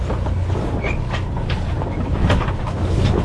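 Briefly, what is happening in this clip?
A sailing yacht's inboard engine running under a steady rumble of wind on the microphone, with scattered clicks and knocks from lines and deck gear as the mainsail is hauled in and furled.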